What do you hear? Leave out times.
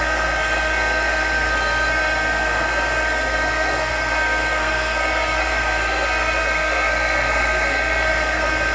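Handheld embossing heat tool blowing hot air over watercoloured card stock to dry the paint.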